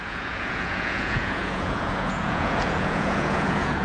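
A road vehicle driving past close by, its tyre and engine noise swelling over the first couple of seconds and then holding steady.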